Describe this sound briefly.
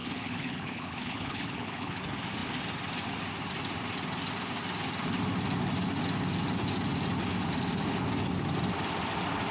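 Rice combine harvester running under load while cutting rice, its engine and threshing machinery making a steady, dense drone.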